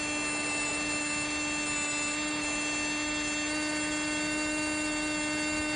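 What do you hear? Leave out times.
Steady electrical hum of a homemade heat pump running, its compressor and cooling fan holding one unchanging pitch with a stack of higher overtones.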